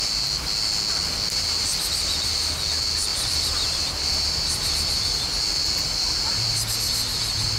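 A steady, high-pitched insect chorus: one continuous trill that holds the same pitch throughout.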